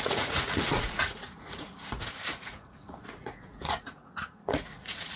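Plastic bubble-wrap packaging crinkling and rustling as a small unit is lifted out of a cardboard box, dense at first, then scattered clicks and light knocks against the box.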